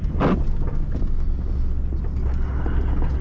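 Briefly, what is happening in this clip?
Pickup truck driving over rough grass and dirt, heard from inside the cab: a steady low engine and road rumble with scattered light knocks and rattles.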